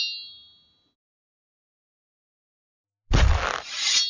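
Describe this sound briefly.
Two metallic clangs, each with a ringing tail.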